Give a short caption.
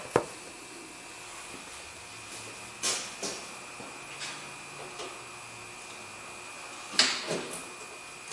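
Hand-work noises inside a truck door: scattered knocks and clicks of tools on the door's metal and hardware.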